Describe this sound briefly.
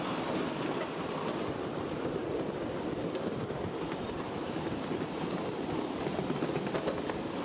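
Ridable live-steam scale train running along its track, a steady rumble of the riding cars' wheels on the rails with clickety-clack.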